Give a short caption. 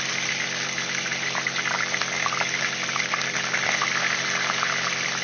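Chicken-and-potato doughnut patties shallow-frying in hot oil in a nonstick pan, sizzling steadily with small crackling pops over a low steady hum.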